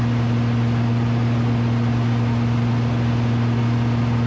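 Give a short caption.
Engine running at a steady, unchanging speed: a loud, constant low drone.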